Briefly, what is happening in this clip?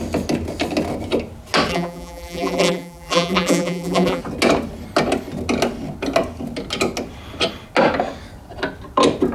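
Hand-turned socket driver working hex-head bolts into a wooden clamp jaw: a quiet run of irregular metallic clicks and ticks from the socket on the bolt heads and the turning threads.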